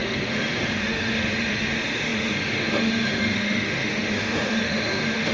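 Steady hum and high multi-tone whine of running workshop machinery, unchanging throughout.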